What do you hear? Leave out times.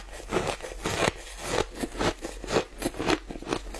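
Shaved ice crunching as it is bitten and chewed close up, with handfuls of ice squeezed in a gloved hand.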